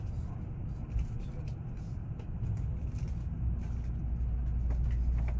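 Steady low rumble of a Tokaido Shinkansen train running, heard from inside the passenger car, growing a little louder in the second half.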